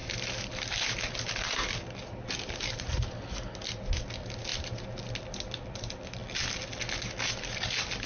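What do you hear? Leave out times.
Foil trading-card pack wrappers being torn open and crinkled by hand: irregular sharp rips and crackles, some louder than others, scattered through the whole stretch.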